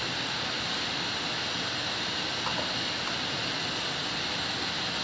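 Heavy typhoon rain pouring down, a dense, steady hiss.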